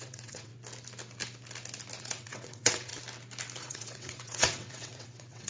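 A small gift bag crinkling and crackling as it is handled and opened, with a sharper crackle about three seconds in and a louder one shortly before five seconds.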